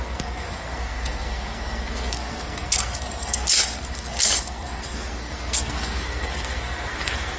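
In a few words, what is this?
background noise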